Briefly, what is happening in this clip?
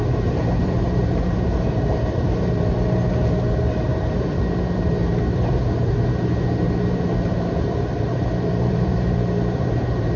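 Interior of an electric commuter train standing at a station.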